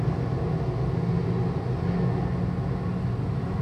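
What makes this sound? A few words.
hum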